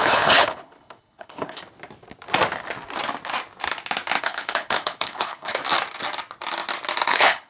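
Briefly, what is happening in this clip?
A cardboard Funko Pop box is opened and its clear plastic window insert is pulled out and separated, with plastic crinkling and cardboard rustling. The rustling comes in two long spells with a short lull between them.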